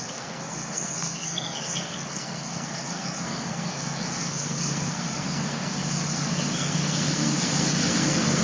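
Forest ambience: a steady wash of fast high-pitched insect and bird chirping, with a few short separate chirps about a second in and again near the end. A low hum grows gradually louder underneath.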